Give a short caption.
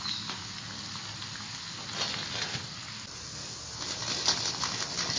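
Hot oil sizzling with intermittent crackles as a freshly fried rice wade drains in a wire strainer over the pan, with a few louder crackling spells.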